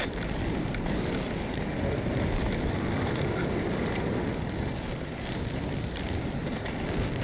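Inline skate wheels rolling steadily on asphalt, with wind rushing over the microphone and a brief scuff at the very start.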